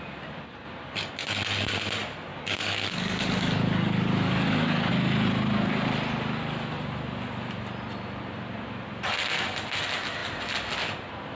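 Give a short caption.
Arc welding with a stick electrode on a square-tube steel gate frame.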